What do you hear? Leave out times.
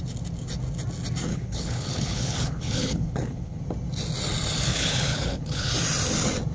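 Knife blade being stroked back and forth by hand on a wet, coarse 100/80-micron sharpening stone, making gritty scraping strokes.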